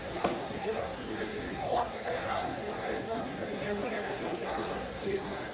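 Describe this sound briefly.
Several players' voices talking and calling over one another, no one voice clear, with a light hiss of background noise.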